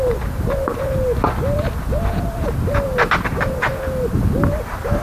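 Tennis rally on a clay court: sharp knocks of racket strikes and ball bounces, the loudest about one and a half seconds in. Behind it a bird calls over and over in short, mid-pitched notes, about two a second.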